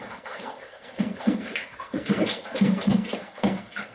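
Pigs grunting: a run of short, low grunts, several in close succession near the middle.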